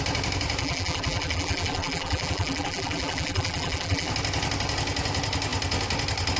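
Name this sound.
motorcycle engine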